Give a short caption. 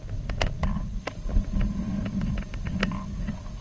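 Uneven low rumbling with scattered sharp clicks and a few short buzzing whirs, from a camera payload hanging under a high-altitude balloon.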